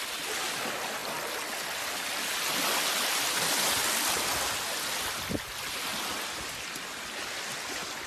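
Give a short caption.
Outdoor marsh ambience: a steady wind hiss on the phone's microphone.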